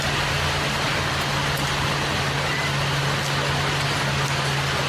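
Steady background hiss with a low, even hum and no speech.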